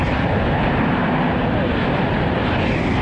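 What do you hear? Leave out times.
Suzuki GSX-R1000 inline-four running at a steady cruise, a constant engine drone under heavy wind rush.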